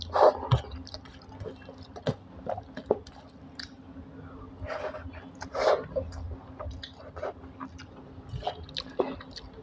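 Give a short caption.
Close-miked chewing of a mouthful of rice and egg curry eaten by hand: irregular wet mouth smacks and clicks.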